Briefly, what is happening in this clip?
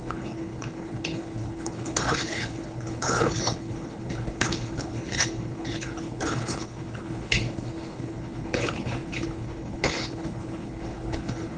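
Close mouth sounds of spaghetti being slurped and chewed.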